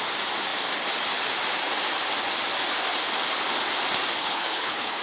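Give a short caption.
Small waterfall pouring down a rock face onto the rocks below: a steady, even rush of falling water.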